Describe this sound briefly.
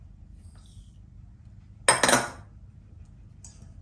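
Eggs being beaten by hand in a glass bowl, the utensil clicking rapidly against the glass for about a quarter of a minute.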